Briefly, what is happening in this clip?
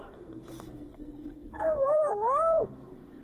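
A dog howling in three drawn-out calls, each wavering up and down in pitch, with short pauses between them.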